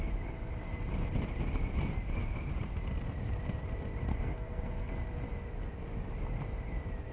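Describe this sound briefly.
Motor scooter engine running at riding speed under heavy wind rumble on the microphone.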